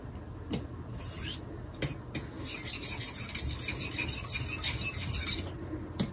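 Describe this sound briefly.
Elmax steel knife blade being sharpened on a jasper natural whetstone, rasping in quick, even back-and-forth strokes.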